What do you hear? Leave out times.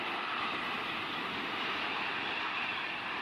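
Double-deck TGV high-speed train running past at speed.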